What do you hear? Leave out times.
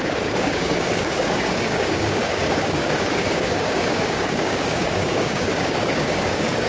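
Shallow rocky stream running steadily over stones, a constant rushing and trickling of water.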